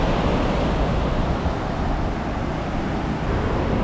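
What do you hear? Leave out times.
Wind buffeting the microphone over the wash of surf breaking on a sandy beach, at an even level throughout.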